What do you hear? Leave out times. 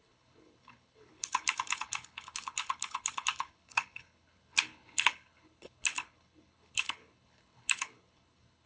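Redragon K580 VATA mechanical keyboard being typed on: a fast run of keystrokes.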